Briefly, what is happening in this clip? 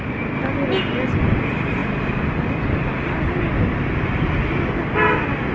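City street traffic.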